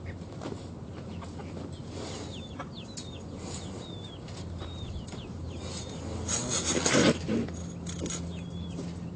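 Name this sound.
chicken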